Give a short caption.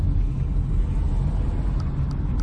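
Steady low rumble of a car's road and engine noise heard from inside the cabin while driving.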